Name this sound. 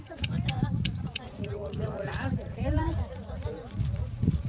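voices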